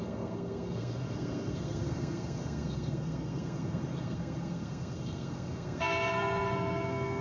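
A large bell tolling: the tones of an earlier stroke are still fading at the start, then a single new stroke lands about five and a half seconds in and rings on with many overtones. A steady low rumble of traffic runs underneath.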